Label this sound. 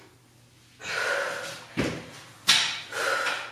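breathing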